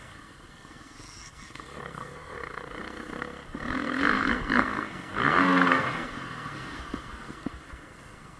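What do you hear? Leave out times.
Motocross bike's engine revving hard in bursts and dropping back between them, its pitch rising with each burst of throttle. Knocks and clatter come from the bike over the rough track.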